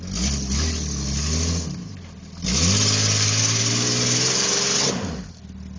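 Lifted SUV's engine revving hard as it works through deep mud: a first rev in the opening two seconds, then a louder one that climbs and holds for a couple of seconds, with a rushing noise over it, before dropping back.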